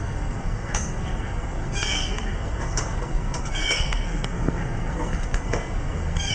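An animal's short, high calls that slide down in pitch, heard three times about two seconds apart.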